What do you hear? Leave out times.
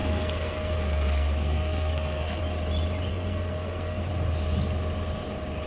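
Isuzu 600P truck's diesel engine running at idle to drive the hydraulic aerial boom.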